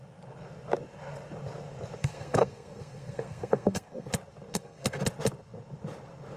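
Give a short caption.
Paintball markers firing.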